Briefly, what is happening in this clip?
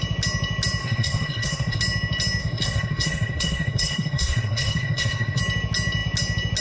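Electric-bell (電鈴式) level-crossing warning bell ringing continuously, a rapid repeated metallic clanging with a ringing tone held between the strokes.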